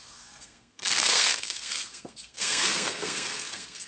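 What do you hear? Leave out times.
Stacks of baseball cards being handled.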